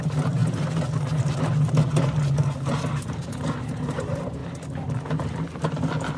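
A DeWalt DXGNR8000 portable generator, engine off, being dragged on its wheels across a snowy, icy driveway: the wheels give a steady low rumble with irregular crunching and clatter, and footsteps crunch in the snow.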